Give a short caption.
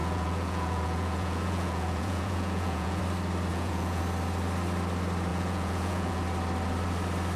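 International Harvester Hydrostatic tractor engine running steadily at working speed while its front-end loader carries composted manure. A thin, faint whine wavers a little in pitch above the engine note.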